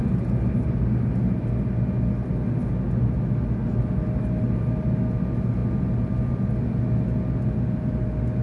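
Steady airliner cabin noise: a deep, even rumble of engines and airflow with a faint steady whine on top.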